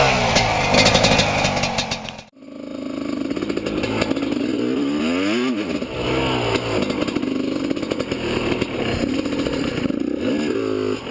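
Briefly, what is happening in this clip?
1994 Suzuki RM250 two-stroke dirt bike with an FMF Fatty expansion pipe, revving up and down repeatedly as it is ridden.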